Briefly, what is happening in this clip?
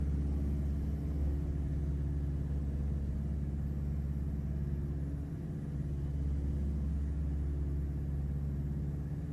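Douglas DC-3's twin radial piston engines and propellers droning steadily, heard from inside the cabin during the climb after takeoff.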